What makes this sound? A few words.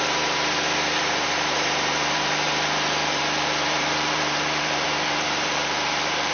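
sawmill engine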